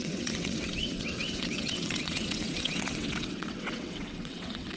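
Frying pan sizzling and crackling as eggs cook, with a few short bird chirps over it. The sizzle eases off near the end.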